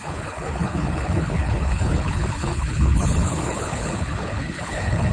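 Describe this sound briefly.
Freight train of covered hopper cars rolling past, its wheels running on the rails in a steady low rumble.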